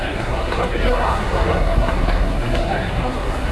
Ximen Station, Taipei - soundwalk
Walk from the station entrance into the station via the underpass, Waiting at the train station platform, Binaural recordings, Sony PCM D50 + Soundman OKM II
Zhongzheng District, Taipei City, Taiwan, October 2013